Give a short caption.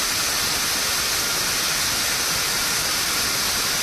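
Borewell drilling rig at work on a 6.5-inch bore: a loud, steady hiss of air rushing through the drilling, with the rig's engine running underneath.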